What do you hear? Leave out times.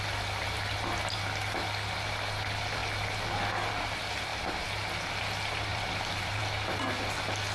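Battered pumpkin fritters deep-frying in hot oil in a kadhai: a steady sizzle, with a few faint clicks now and then.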